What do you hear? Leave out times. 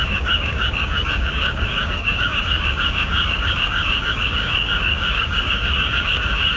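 A dense chorus of many frogs calling at once on a rainy spring night, a steady unbroken din that holds the same pitch throughout.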